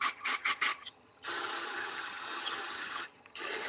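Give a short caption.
Aerosol carburetor cleaner sprayed through a thin straw into the jet holes and bowl of a small carburetor.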